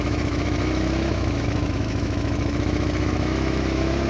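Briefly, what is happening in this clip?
Small off-road vehicle engine running while driving along a rough dirt track, its pitch drifting up and down with the throttle.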